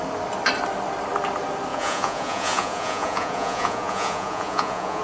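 Water boiling in a steel wok with an egg poaching in it, with irregular light ticks and scrapes as a metal spatula touches the wok.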